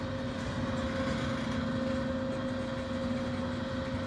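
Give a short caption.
Freight train of tank cars rolling past at a grade crossing: a steady rumble of steel wheels on the rails, with a continuous droning hum running under it.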